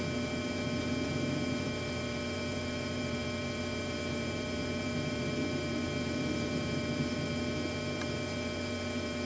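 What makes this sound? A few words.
hum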